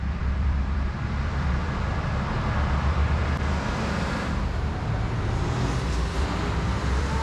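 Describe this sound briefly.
Heavy trucks driving past one after another on a main road, a steady low engine rumble with tyre noise that swells as they go by.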